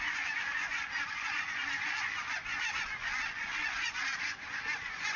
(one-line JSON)
{"title": "Hetlingen, Deutschland - Huge flock of Geese", "date": "2016-02-28 11:43:00", "description": "Geese swarming in the marshlands", "latitude": "53.59", "longitude": "9.64", "timezone": "Europe/Berlin"}